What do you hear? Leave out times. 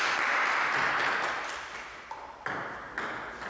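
Table tennis rally: the celluloid ball clicks sharply off paddles and table in quick succession, each hit ringing in a large echoing gym hall.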